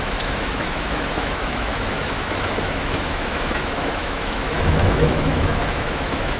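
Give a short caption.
Steady rain.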